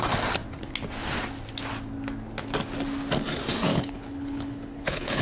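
A cardboard mailing box being opened by hand: rustling, scraping and tearing of the box and its tape in several separate bursts, over a faint steady hum.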